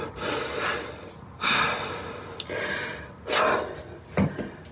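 A woman breathing hard and out of breath after a cardio workout: about four heavy, gasping breaths, the loudest a little over halfway through.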